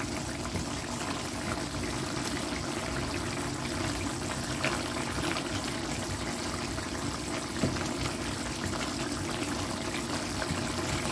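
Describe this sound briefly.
Pot of chicken curry simmering: a steady bubbling of the sauce, with a few sharp clicks standing out.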